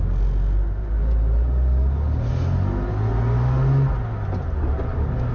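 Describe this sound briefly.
A BMW 325 Cup race car's straight-six engine running with a steady rumble.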